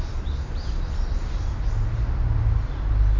gardens sonority, birds, traffic noise